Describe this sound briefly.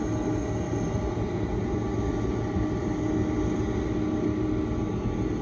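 Boeing 747-400 LCF Dreamlifter's turbofan engines running at idle during pushback by a tug, a steady whine of several held tones over a constant rushing noise.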